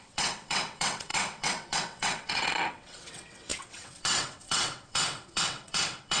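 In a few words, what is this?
hammer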